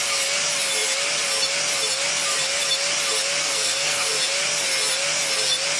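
Angle grinder with a coarse-grit flap disc sharpening the edge of a steel lawnmower blade held in a vise: a steady motor whine that wavers slightly, over the hiss of the disc grinding metal.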